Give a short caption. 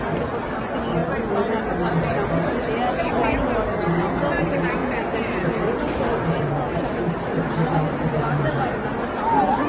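A person speaking over the steady chatter of a crowd.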